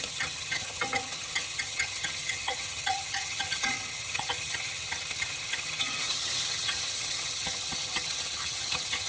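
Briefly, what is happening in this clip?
Chopped onion and bell peppers sizzling as they fry in a hot pan, with a steady hiss. Chopsticks scrape and tap against the plate and pan as the vegetables are pushed in and stirred.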